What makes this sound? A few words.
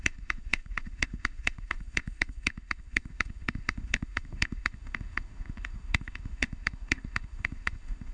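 dog walking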